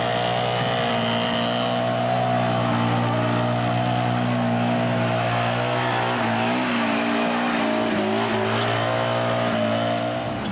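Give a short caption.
Tractor-tire mud truck's engine running hard and steady.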